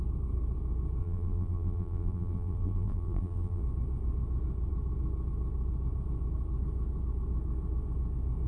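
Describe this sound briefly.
Car engine idling, heard from inside the cabin as a steady low rumble with a faint steady whine above it.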